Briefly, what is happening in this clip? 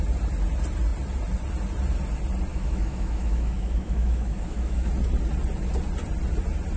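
Steady low rumble of a truck's engine and tyres, heard from inside the cab while driving at an even speed.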